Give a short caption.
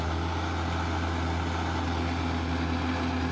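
John Deere 6210R tractor's six-cylinder diesel engine running at a steady pitch while pulling a plough, growing steadily louder as the tractor comes closer.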